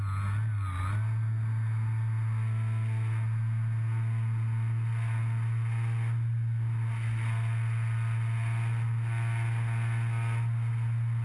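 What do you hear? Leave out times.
Electric motor and propeller of a Parkzone Bf 109 radio-control plane running at high throttle, heard from a camera on the airframe, with rushing air.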